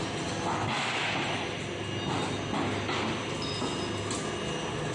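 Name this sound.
factory machinery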